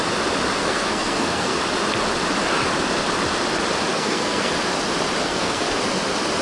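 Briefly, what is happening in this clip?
Small mountain stream rushing and splashing over rocks in little cascades, a steady even rush of water.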